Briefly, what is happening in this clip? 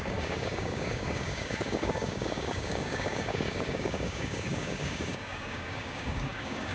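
Steady low rumble and hiss inside a car's cabin, with no clear speech or tones.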